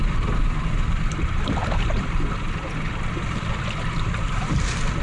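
Wind buffeting the microphone over choppy sea water washing against a small boat's hull, a continuous rumbling rush.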